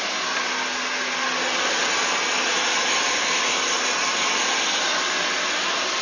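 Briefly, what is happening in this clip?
Handheld hair dryer running steadily while blow-drying hair: an even rush of air with a steady hum underneath.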